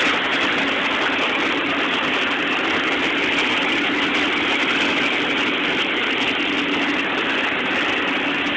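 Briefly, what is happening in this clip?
Engine running steadily and loudly.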